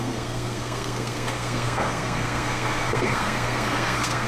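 A steady low mechanical hum, like a motor or fan, with a few light clicks and knocks.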